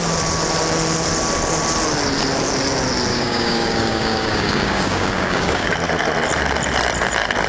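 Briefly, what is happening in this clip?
Onboard sound of a radio-controlled T-28 model plane's motor and propeller in flight, with wind noise on the microphone.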